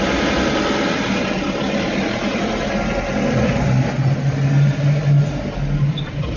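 Car engine and road noise from a moving vehicle: a steady low engine drone under the rush of tyres and air. About halfway through, the engine note drops lower and grows louder.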